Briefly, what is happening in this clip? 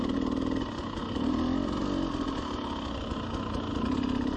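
KTM 300 two-stroke enduro dirt bike engine running at low trail speed.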